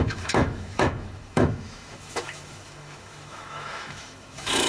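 Hammer blows on wood, knocking a wooden shelf batten into place: four sharp strikes in the first second and a half, spacing out, then a lull with one faint knock and a brief rustle near the end.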